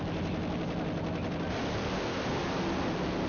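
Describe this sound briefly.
Top Fuel drag racing motorcycles running at full throttle down the drag strip.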